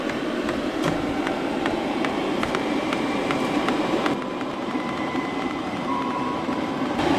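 Chinese 5 kW diesel air parking heater running during its start-up priming: a steady blower whoosh with faint ticks of the fuel dosing pump through it. About halfway the blower noise drops a little and a faint whine appears.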